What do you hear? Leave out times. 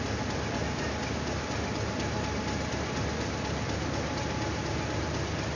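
English Electric-built Queensland Rail 1620 class diesel locomotive idling steadily, with a thin steady whine over the engine's low running.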